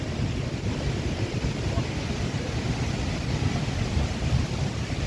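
Wind buffeting the microphone in a fluttering low rumble over a steady rushing noise.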